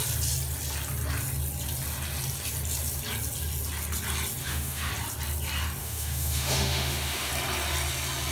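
A stream of running water pouring and splashing steadily onto plastic toy animals in a plastic basket. It cuts off suddenly near the end.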